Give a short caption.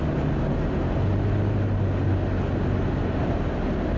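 Steady vehicle engine hum and road noise heard from inside a moving car's cabin.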